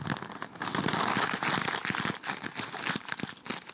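Sheets of recycled paper being crumpled into balls by hand, one in each hand at once: a faint, rapid crackling and rustling.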